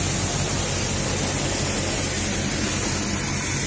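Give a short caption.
MM Punni CS-model multi-crop thresher running steadily while threshing chickpeas: a constant loud mechanical drone with a low hum under a rushing hiss of grain and chaff.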